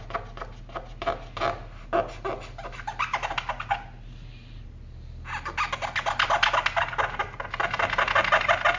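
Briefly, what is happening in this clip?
A cotton swab scrubbed back and forth inside an opened iPhone 7 housing: quick scratchy strokes, a short pause.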